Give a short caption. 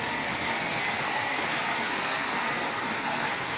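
Heavy rain pouring steadily, a dense, even hiss of water hitting the street, cars and roofs.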